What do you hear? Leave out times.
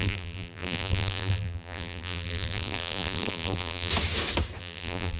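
Irregular rustling and crinkling of paper as an instruction manual is handled and its pages turned.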